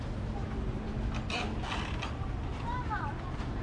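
A few sharp metallic clicks and clanks about one and a half to two seconds in, as a gate latch is worked, against steady outdoor background noise.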